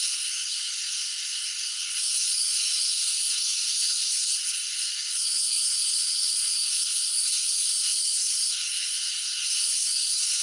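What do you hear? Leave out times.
Longevity Forcecut 80i plasma cutter hissing as it cuts 3/16-inch steel plate at 45 amps.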